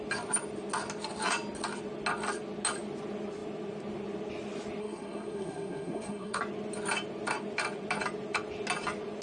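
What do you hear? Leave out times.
Steel wire brush and chipping hammer scrubbing and tapping on a fresh flux-core weld to clear off the slag: quick runs of sharp metallic scrapes and clicks.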